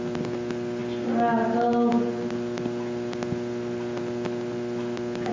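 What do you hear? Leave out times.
Steady electrical mains hum with faint scattered clicks.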